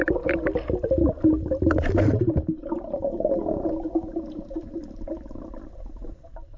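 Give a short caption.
Underwater sound picked up by a camera below the surface.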